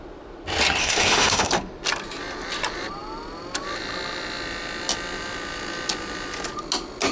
Sound effects > Other mechanisms, engines, machines
U-Matic recorder insert & eject
Sound of a Sony BVU-950P accepting, threading, unthreading and finally ejecting a U-Matic SP cassette. The sound features inserting the cassette in, the VTR then accepting the cassette and threading it. Shortly after the eject button is pressed, the VTR begins unthreading the tape and ejecting the cassette, then the cassette being taken out of the compartment. This is a second recording. Recorded with the Zoom H1n.